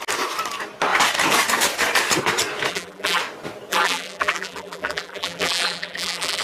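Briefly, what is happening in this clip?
Scissors snipping through a plastic bubble mailer in short clicks and cuts.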